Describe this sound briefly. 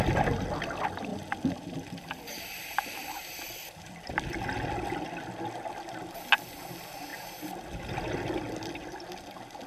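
Scuba diver breathing through a regulator underwater.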